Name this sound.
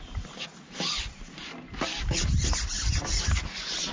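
microphone rubbing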